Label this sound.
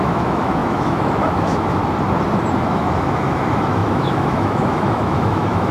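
ambient noise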